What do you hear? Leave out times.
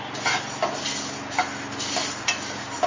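Wooden spatula stirring mustard seeds, cumin, fenugreek and black peppercorns roasting in a nonstick frying pan.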